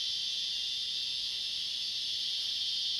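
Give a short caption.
Chorus of cicadas.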